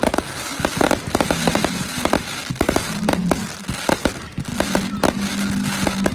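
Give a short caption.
Dense barrage of aerial firework shells bursting, with crackling.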